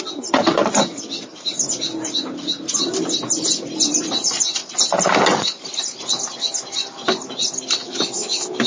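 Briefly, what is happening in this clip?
Sliding-door roller hardware and an aluminium track being handled on a wooden workbench: a handful of sharp knocks and light clatter as the parts are picked up and set down, over faint high chirping.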